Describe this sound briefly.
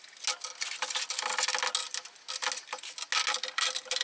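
Brush scrubbing rust off a steel Hi-Lift jack part during rust removal: quick, irregular scratching strokes with many small ticks and clicks.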